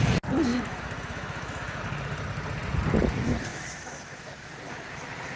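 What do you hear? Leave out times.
Vespa scooter engine idling, close and loud with an even low pulse.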